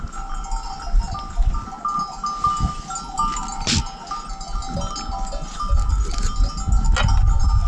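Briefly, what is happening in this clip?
A flock of sheep and goats with bells on them, the bells clinking on and off, with several sharp knocks. A low rumble comes and goes underneath.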